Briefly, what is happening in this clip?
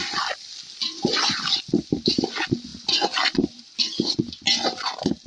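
A spoon stirring and tossing halved boiled eggs with spice paste in a steel pot, giving irregular scrapes and clinks against the metal.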